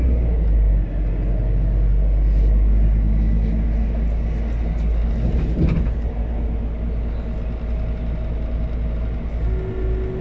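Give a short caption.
Inside the cab of a biogas-fuelled Scania P280 truck, the engine runs low and quiet at a standstill.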